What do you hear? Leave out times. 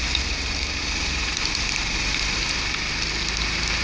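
Kart driving at speed on a wet track, heard from a camera mounted on it: a steady crackling hiss of spray and rain hitting the camera, with wind rumble and the kart's engine faint beneath.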